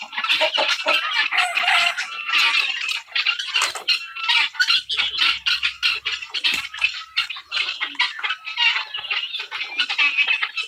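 A large flock of helmeted guineafowl calling together: many short calls overlapping in a continuous clatter.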